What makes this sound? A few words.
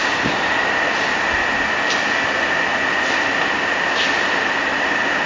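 whine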